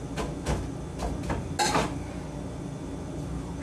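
Light clicks and taps of kitchen things being handled at a counter, about half a dozen in the first two seconds, the sharpest knock just before the two-second mark, then only a faint steady low hum.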